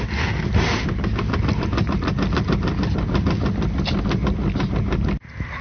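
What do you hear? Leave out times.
Newborn puppies suckling at their mother.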